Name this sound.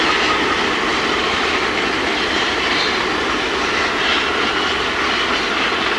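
train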